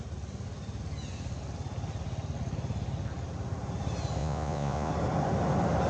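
A motor vehicle's engine and road noise, growing steadily louder as it approaches.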